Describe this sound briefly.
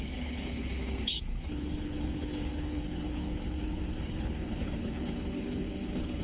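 Steady low engine and road rumble heard from inside a moving truck's cab, with a few short vehicle-horn toots.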